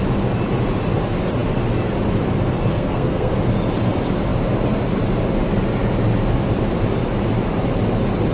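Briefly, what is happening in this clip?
Double-decker bus engine idling: a continuous, even noise with a steady low hum underneath, unchanging throughout.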